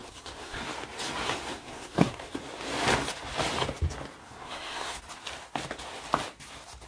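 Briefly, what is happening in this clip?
Fabric of a sewn bag rustling and brushing in irregular soft bursts as it is pulled through its lining and turned right side out, with a few light taps and ticks.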